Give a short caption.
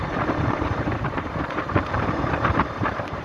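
Motorcycle riding along the road.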